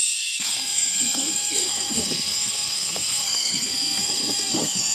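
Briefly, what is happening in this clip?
Daiwa Seaborg electric fishing reel winding in line with a hooked fish on.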